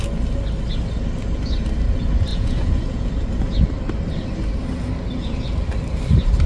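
Low wind rumble on the microphone, with faint, scattered bird chirps.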